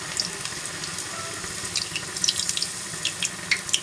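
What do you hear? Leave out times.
Batter-coated kangkong and sweet potato leaves deep-frying in hot oil in a wok.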